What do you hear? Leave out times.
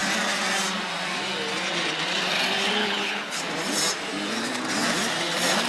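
Youth motocross bikes racing on a dirt track, their engines revving up and down again and again as the riders throttle through corners and over jumps.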